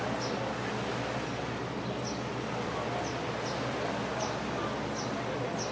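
Steady outdoor background noise with a low, even hum underneath, and short high chirps of small birds every half second or so.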